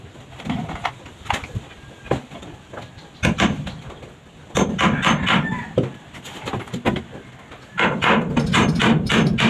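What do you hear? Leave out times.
Hammer driving nails into the wooden formwork boards of a concrete sink. The blows come in bursts of several quick strikes, separated by short pauses.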